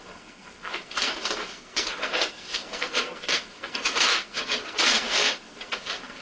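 A child scribbling on paper at a table: a run of short, irregular scratchy strokes starting about half a second in, the loudest about four and a half seconds in.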